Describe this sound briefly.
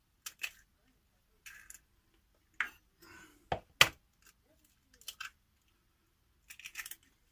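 Eggs being cracked open into a bowl: scattered sharp taps and clicks of eggshell knocking and breaking.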